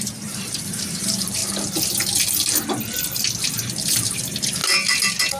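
Water running from an outdoor tap and splashing as a utensil is rinsed under the stream. About five seconds in, a few sharp clinks with a brief ring stand out as the loudest sounds.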